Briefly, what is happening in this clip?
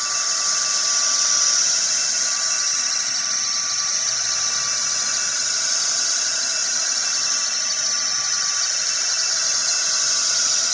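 Sculpfun S30 Pro diode laser engraver running a job on plywood.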